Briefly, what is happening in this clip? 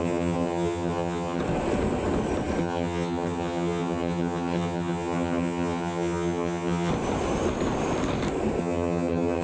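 Nagano Electric Railway 8500 series electric train (ex-Tokyu 8500) running at speed: a steady noise of wheels on rails and running gear, heard from inside the passenger car.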